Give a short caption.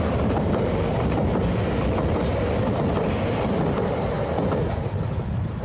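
Electric suburban trains at a level crossing.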